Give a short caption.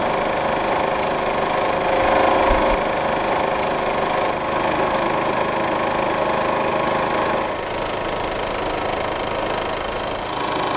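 Clicks and rattles of 16 mm film being threaded by hand into the slot-load path of an Elf (Eiki) EX-300SL-2 projector.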